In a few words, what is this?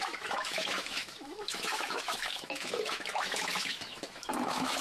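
pouring water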